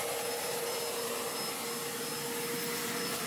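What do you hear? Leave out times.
AEG Hygienic 5000 cordless stick vacuum running, its brush nozzle pushed along a hard floor and into edges.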